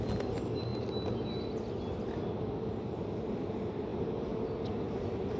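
Steady hum of many honeybees over an open hive, with a few light clicks of a hive tool against the wooden frames about half a second to one and a half seconds in.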